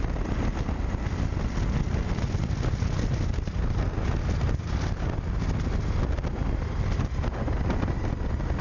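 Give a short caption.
Cruiser motorcycle engine running at road speed, with heavy wind noise on the microphone.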